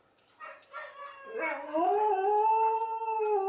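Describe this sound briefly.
Czechoslovakian Wolfdog howling: a long howl that sags in pitch and breaks into wavering, falling notes.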